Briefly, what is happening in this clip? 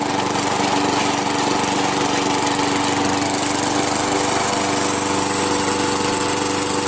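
Walk-behind Lawn-Boy commercial mower with a replacement engine, running steadily under load while mowing grass.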